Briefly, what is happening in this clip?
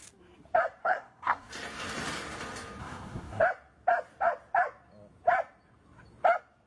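Dog barking repeatedly in short clusters of two to four barks.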